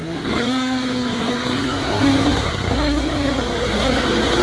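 Range Rover's V8 engine revving hard under load as the 4x4 pushes through deep mud. The revs climb within the first half-second, rise again about halfway through, then hold high.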